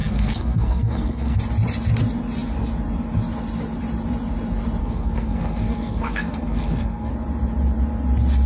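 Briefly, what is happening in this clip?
Tissue rubbing over the glass back of an iPhone held in a clamp.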